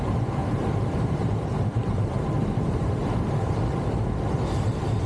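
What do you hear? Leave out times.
Steady wind rushing over the microphone of a camera riding along at about 45 km/h, mixed with tyre and road noise.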